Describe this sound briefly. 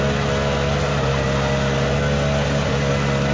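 Side-by-side UTV engine held at full throttle at a steady pitch while its wheels spin, throwing mud, with the machine stuck in a deep mud pit.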